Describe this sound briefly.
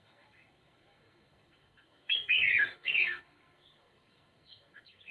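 Red-whiskered bulbul singing.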